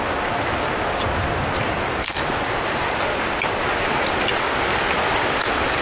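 Eating with a small wooden utensil: sharp clicks and taps of wood against a wooden bowl and of the food being taken, the loudest a quick double click about two seconds in and two more near the end, over a steady faint hiss.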